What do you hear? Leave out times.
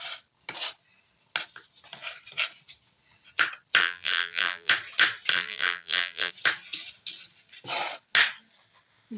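Kitchen knife chopping green chilies on a cutting board.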